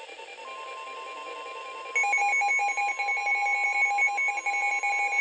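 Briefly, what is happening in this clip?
NOAA weather radio warning alert.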